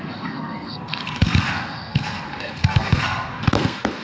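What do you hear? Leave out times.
Fireworks display: aerial shells going off in clusters of sharp bangs and cracks, several in quick succession, with short lulls between the volleys.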